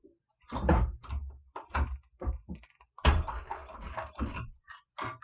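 Industrial walking-foot sewing machine (TechSew 2750) stitching slowly through layered leather in short, uneven bursts of knocking needle strokes, taking it carefully to climb over a thick seam on a hump jumper.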